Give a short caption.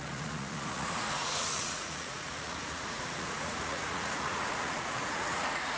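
Steady city road traffic.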